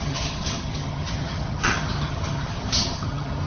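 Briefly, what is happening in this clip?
Steady low room hum.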